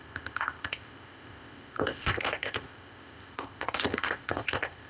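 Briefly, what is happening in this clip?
Typing on a computer keyboard.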